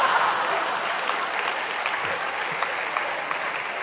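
Audience applauding, the clapping strongest at first and slowly dying down.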